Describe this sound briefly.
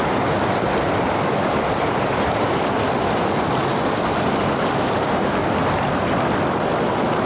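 River rapids rushing steadily, a constant even wash of white water.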